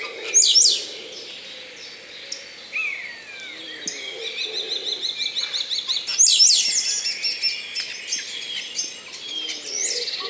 Soundscapes > Nature
Ambient soundscape of a Polish forest. Recorded in Poland, this track features various birdsong and natural background sounds typical for a forest environment. No human noise or mechanical sounds. Effects recorded from the field.